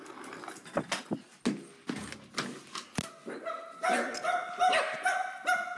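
A dog whining and yipping in a run of high, drawn-out cries through the second half, after several sharp knocks and clatters.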